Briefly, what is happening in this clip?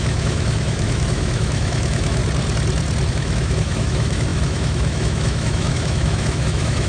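Grumman F7F Tigercat's Pratt & Whitney R-2800 radial piston engine running steadily at idle on the ground, a deep, even engine sound.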